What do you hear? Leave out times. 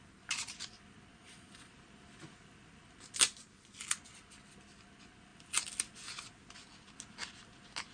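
Scissors cutting thin paper.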